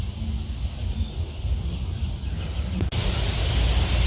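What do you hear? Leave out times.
Outdoor ambience: birds singing in short phrases, a high chirp repeating evenly, and a low rumble underneath.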